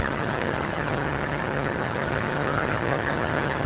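Steady city street traffic noise, an even rumble and hiss, with faint voices mixed in.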